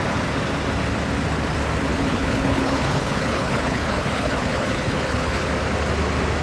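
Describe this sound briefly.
Heavy diesel trucks and trailers driving by at low speed, with steady engine hum and tyre noise over road traffic.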